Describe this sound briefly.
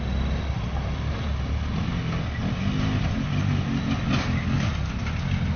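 Road traffic at a railway level crossing: motorcycle, minibus and truck engines running steadily as they pass at low speed, with horn toots.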